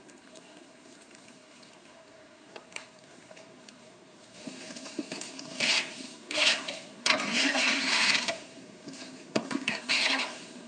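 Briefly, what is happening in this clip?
Kitchen utensils clinking and scraping against pots and dishes, with stirring, in irregular bursts.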